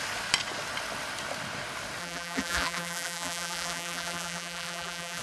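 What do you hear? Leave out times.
Jackfruit, potato and soybean curry in mustard oil sizzling in a pan, a steady hiss.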